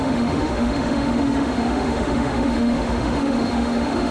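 Steady drone of a ship's engine-room machinery and ventilation: a constant low hum and rumble with a thin, high steady whine over it.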